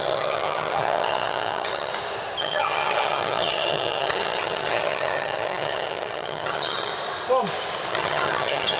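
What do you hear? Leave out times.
Badminton doubles play in a large hall: sharp racket strikes on the shuttlecock and shoes squeaking on the court floor, over a constant din of voices from players on many courts.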